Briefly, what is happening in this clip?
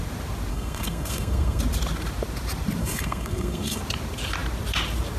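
Origami paper rustling and crinkling as hands fold and crease it: a scatter of short, faint crackles.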